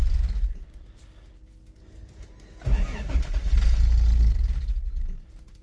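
Starter cranking the carbureted four-cylinder of a 1983 Toyota Tercel wagon in a sub-zero cold start, in two goes: the first stops about a second in, the second runs from about three seconds to five and a half. The engine does not catch and keep running.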